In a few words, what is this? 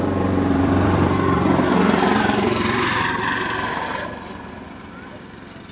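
vehicle engine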